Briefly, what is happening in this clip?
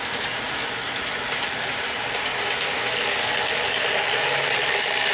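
Model train running on a layout, heard as a steady hissing rush with no clear tones.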